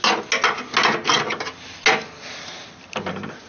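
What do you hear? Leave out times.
Metal battery brackets clinking and knocking against the lawn tractor's frame as they are handled and fitted into the battery compartment.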